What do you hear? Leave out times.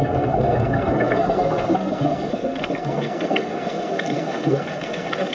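Muffled underwater ambience: a steady low rush of water.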